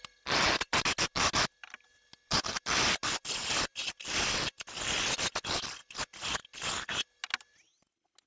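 Turning gouge cutting into a spinning olive wood blank on a wood lathe: loud bursts of cutting noise, each starting and stopping abruptly. Between the bursts the lathe runs with a faint steady whine.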